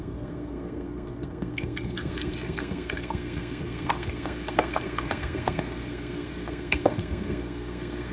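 Cherry Coca-Cola pouring from a plastic bottle into a glass bowl, starting about a second in: a steady splashing, fizzing hiss with many small ticks of bursting bubbles.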